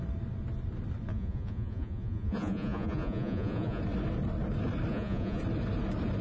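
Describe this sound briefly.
Ultralight aircraft rolling out on the runway at idle power, heard from inside the cockpit.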